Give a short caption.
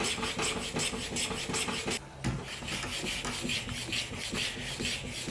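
Small hand plane cutting a chamfer along the edge of a wooden frame piece held in a vise, in quick, repeated short strokes.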